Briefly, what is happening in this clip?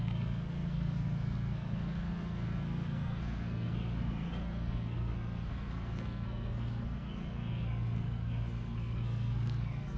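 Birds chirping repeatedly over a steady low rumble.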